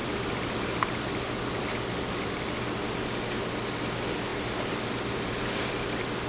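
Steady room hiss with a faint low hum, and two small clicks, one about half a second in and a sharper one near the end.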